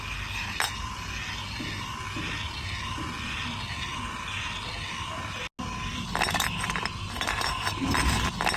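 Miniature toy cement mixer's small motor running as the drum turns, with one sharp click about half a second in. From about five and a half seconds in, rapid clicking and clinking as small toy kitchen-set pieces tumble and rattle inside the turning drum.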